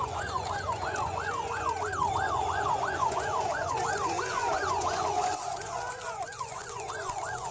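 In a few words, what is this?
police siren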